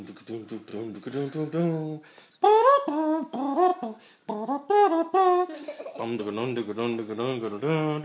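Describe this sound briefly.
Wordless, rhythmic vocalizing in a low man's voice, like humming or chanting in time.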